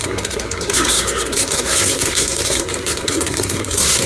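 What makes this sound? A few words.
packaging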